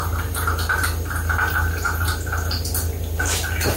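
Espresso trickling and dripping into a small glass from a hand-lever espresso maker as its arms are pressed down, heard quietly over a steady low hum.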